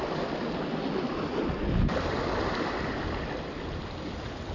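Sea surf washing against the pier, with a strong wind buffeting the microphone. A brief low thump about two seconds in.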